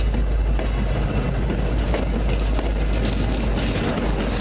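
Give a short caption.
MBTA commuter rail train passing close by.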